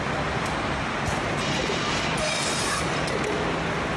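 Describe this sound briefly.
Automatic heat transfer printing machine for plastic containers running.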